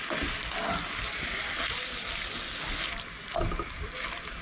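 Sliced mushrooms frying in butter in a pot, with a faint steady sizzle and small scrapes as a wooden spoon stirs them. One sharp knock about three and a half seconds in.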